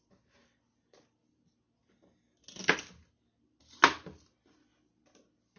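Kitchen knife chopping through celery stalks onto a cutting board: two sharp cuts about a second apart near the middle, each with a dull knock from the board, with a few faint ticks between them.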